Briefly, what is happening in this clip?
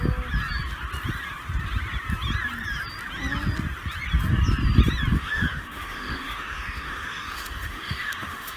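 A dense, continuous chorus of many bird calls, with short high chirps repeating over it and wind gusting on the microphone now and then.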